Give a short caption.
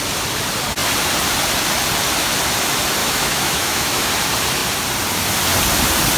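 A fast-flowing mountain waterfall, a loud steady rush of falling water.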